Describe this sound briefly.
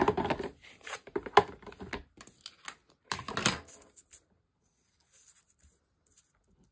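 Cutting plates, a magnetic die mat and cardstock being handled and set into place on a Cuttlebug die-cutting machine: sharp knocks of plate on plate, plastic clatter and paper rustling in a few bursts.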